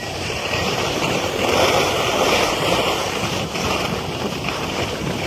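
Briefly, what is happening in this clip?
Wind buffeting the phone microphone, a steady rushing noise that swells and fades.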